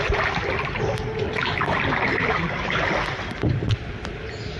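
Kayak paddle strokes: water splashing and trickling off the paddle blades, with scattered knocks on the plastic kayak.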